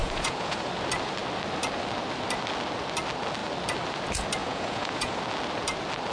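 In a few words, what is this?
clock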